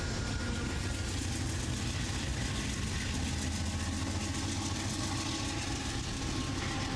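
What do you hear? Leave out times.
Amtrak GE Genesis diesel-electric locomotive's engine working under load as the train pulls out of the station: a loud, steady heavy rumble with a low hum, mixed with the noise of the moving train.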